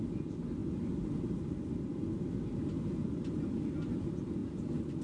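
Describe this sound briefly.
Cabin noise of a Boeing 737-800 climbing out after takeoff: a steady low roar of its CFM56-7B engines and the airflow, heard from inside the cabin at a window seat behind the wing.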